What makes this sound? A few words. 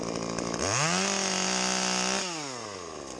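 chainsaw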